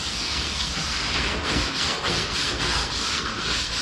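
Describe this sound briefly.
Steady, fast back-and-forth hand scrubbing on the wet painted surface of a truck hood. The top layer of repaint is being rubbed off to expose the original paint underneath.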